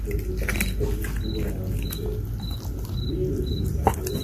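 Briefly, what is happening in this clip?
A Belgian Malinois chewing and crunching a raw whole chicken, with irregular wet cracks and clicks as it bites into meat and bone.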